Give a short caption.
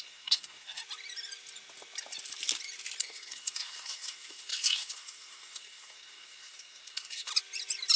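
Handling noise from a NeoPixel LED strip and small parts being fitted into a sign letter: scattered bursts of high-pitched crinkling, squeaks and clicks, over a faint steady hum.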